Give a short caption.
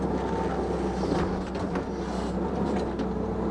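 Hitachi EX120-5 excavator's diesel engine running steadily under hydraulic load, its note swelling and easing as the boom and thumb work. Scattered sharp cracks and knocks come as peach tree limbs break and the tree is wrenched out.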